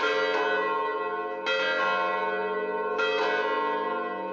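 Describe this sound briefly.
Three swinging church bells of 900, 500 and 350 kg, tuned to F, A-sharp and C and cast at the Mała Panew foundry in Ozimek, ringing together in an open steel bell tower.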